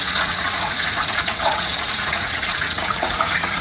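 Breaded chicken pieces deep-frying in a pot of hot vegetable oil: a steady sizzle with small crackles.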